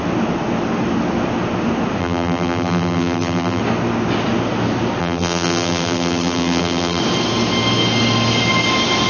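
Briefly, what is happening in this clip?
Keihan 3000 series electric train pulling out of the station.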